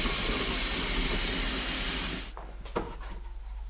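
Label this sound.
water tap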